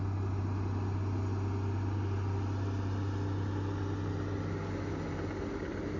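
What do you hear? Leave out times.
Komatsu D53A crawler bulldozer's diesel engine running under load as it pushes soil with its blade.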